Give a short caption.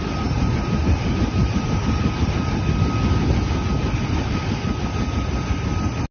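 Steady turbine engine noise with a thin whine.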